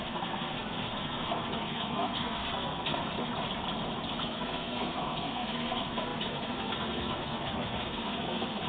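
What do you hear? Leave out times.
Steady rush of water running through a microbubble water generator's hose into an acrylic tank, the water filled with fine bubbles.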